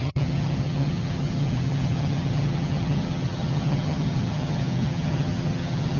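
TIG welding of 304 stainless exhaust tubing with filler rod: a steady low hum and even hiss from the welder and arc. It starts after a brief break about a third of a second in.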